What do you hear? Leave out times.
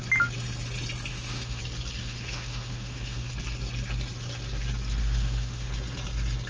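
Panasonic NA-FS160P3X top-load washing machine filling for the rinse: water pours steadily from the inlet into the drum onto wet clothes.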